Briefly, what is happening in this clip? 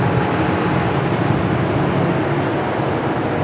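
Steady rumble of jet aircraft engines across the airfield.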